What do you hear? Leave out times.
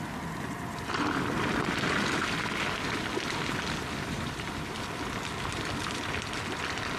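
Molten copper slag pouring from a tipped rail slag pot down a slag heap.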